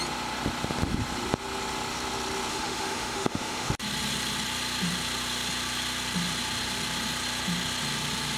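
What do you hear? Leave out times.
Portable generator engine running steadily, charging the batteries, a constant hum with a faint repeating tick.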